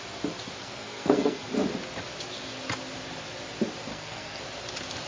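Cardboard graphics-card box and its packing being handled: a few short, dull knocks and rustles, the loudest a pair about a second in, over a steady low hum.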